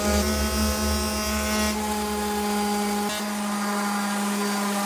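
Handheld electric sander running steadily on wood, a steady motor hum with a rubbing sound of sanding.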